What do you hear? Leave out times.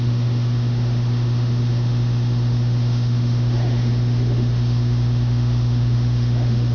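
Steady low electrical hum on the church sound system's audio feed, with faint voices of people talking in the background.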